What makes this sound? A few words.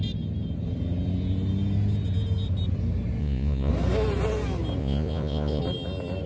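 motorcycle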